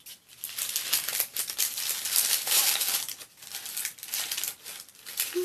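Paper wrapping crinkling and rustling in irregular bursts as hands unwrap a small packaged item.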